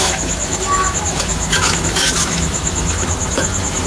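A spoon stirring and scraping through thick grated bottle-gourd halwa in a large aluminium pot, in a few short scrapes, with a sharp click near the end.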